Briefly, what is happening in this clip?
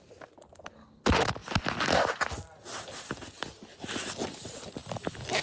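Handling noise close to the microphone.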